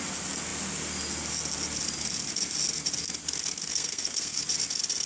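Felt-tip permanent marker scratching across paper as a line is drawn, over a steady low hum. The scratching gets busier in the second half.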